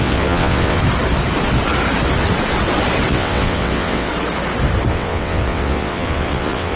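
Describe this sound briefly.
Steady rushing of water and wind buffeting the microphone, with a few faint knocks.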